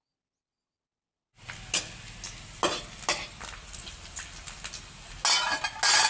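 Silence, then from about one and a half seconds in, food-preparation sounds: a crackling hiss with sharp clicks and scrapes, the loudest pair about four seconds later.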